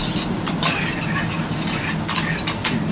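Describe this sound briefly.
Oil sizzling on a steel teppanyaki griddle as vegetable slices fry, with sharp clicks and taps of metal spatulas on the plate.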